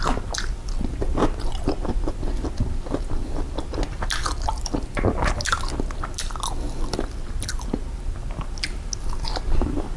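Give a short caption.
A person chewing and biting food close to a clip-on microphone, with scattered crunches and sharp mouth clicks at an uneven pace.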